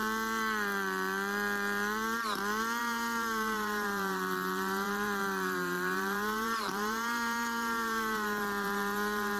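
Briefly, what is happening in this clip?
Stihl two-stroke chainsaw held at full throttle, ripping lengthwise down a squared log.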